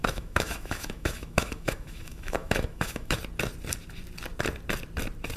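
A deck of tarot cards being shuffled by hand: a steady run of soft, sharp card snaps, about three or four a second.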